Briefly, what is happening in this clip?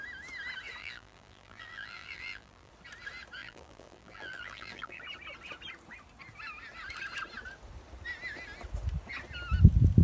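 Geese honking, many calls following and overlapping one another.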